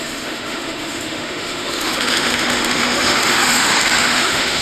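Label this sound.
frying oil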